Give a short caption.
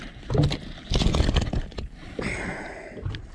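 Water slapping and irregular knocks against a small fishing boat's hull, over a low, unsteady rumble.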